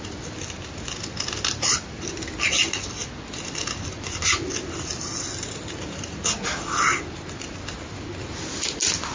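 Small scissors snipping around stamped card flowers: quiet, irregular snips a second or two apart, the sharpest near the end.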